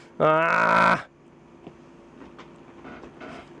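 A man's long, wavering groan of dismay, about a second long near the start. After it, the low steady hum of a room air conditioner.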